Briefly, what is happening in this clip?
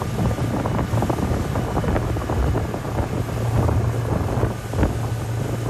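Motorboat engine running steadily at speed while towing, with wind buffeting the microphone and the rush of water from the wake.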